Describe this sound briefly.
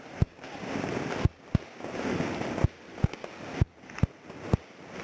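Fireworks going off.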